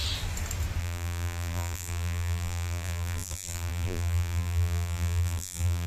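Small tyangra fish being scraped and cut against an upright curved blade: a few short, sharp scrapes, the loudest about three and a half seconds in, over a faint low rumble.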